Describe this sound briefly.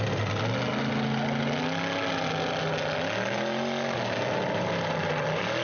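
Monster truck engine revving hard, its pitch climbing and falling again and again.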